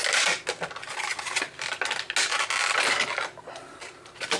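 Clear plastic clamshell packaging crinkling and crackling as it is handled and pulled apart, with small clicks and rustles between. Two louder crinkles, one just after the start and one about three seconds in.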